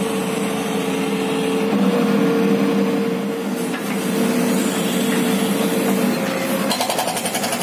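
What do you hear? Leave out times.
JCB 3DX backhoe loader's diesel engine running steadily under load.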